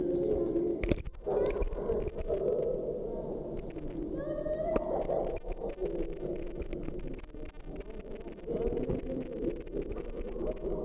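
Pool water sloshing and splashing close to the microphone, with gurgling and scattered sharp splashes.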